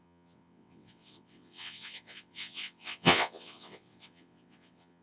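Foil trading-card pack wrapper crinkling and being torn open, with one sharp tearing crack a little over three seconds in.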